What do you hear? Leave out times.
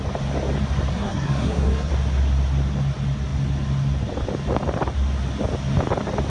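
A fast passenger ferry under way: the steady drone of its engines, swelling and easing, under the rush of water along the hull and gusts of wind buffeting the microphone on the open deck.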